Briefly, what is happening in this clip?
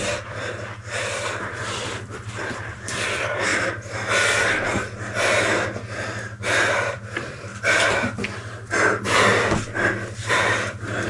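Heavy, fast breathing and gasping of grapplers exerting themselves during a jiu-jitsu roll, with a steady low hum under it.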